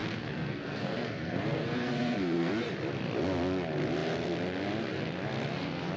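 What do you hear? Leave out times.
Motocross bikes racing on a sand track, several engines revving up and down together.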